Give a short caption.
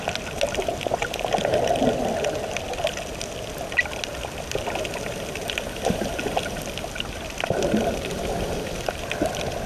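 Water sloshing and bubbling heard from underwater, muffled, with many scattered small clicks and ticks and a few louder swells.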